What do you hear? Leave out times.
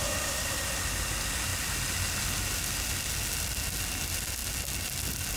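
Pancake batter sizzling with a steady hiss as it is poured into a hot nonstick frying pan.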